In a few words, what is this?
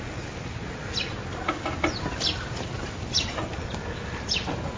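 bird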